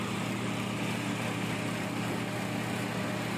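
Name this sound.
compost grinder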